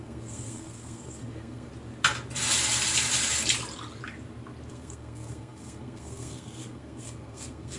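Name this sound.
tap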